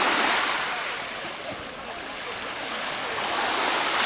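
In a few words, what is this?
sea waves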